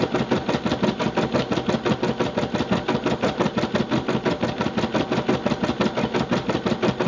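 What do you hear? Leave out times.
Brother SE600/SE625 embroidery machine stitching a pattern.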